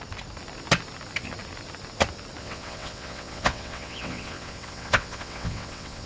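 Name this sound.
digging tool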